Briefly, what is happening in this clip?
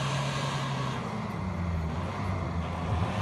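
Four-wheel-drive SUV's engine revving up and down as it crawls through a muddy, water-filled rut. Over it is a rushing hiss that comes and goes.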